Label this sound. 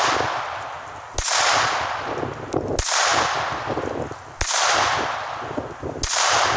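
pistol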